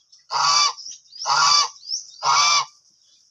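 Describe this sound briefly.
White domestic geese honking loudly.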